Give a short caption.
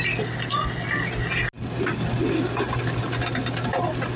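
Sloppy joe meat sauce simmering in a skillet: faint, scattered small pops and bubbling over a steady low hum.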